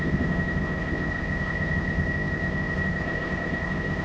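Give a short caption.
Tour helicopter in steady cruising flight, heard from inside the cabin: an even drone of engine and rotor with a steady high-pitched whine over it.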